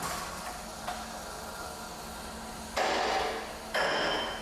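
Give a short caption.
Automatic wire straightening and cutting machine running while steel wire is straightened.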